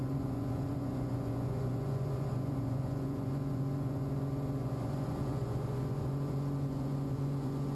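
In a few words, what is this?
airplane engine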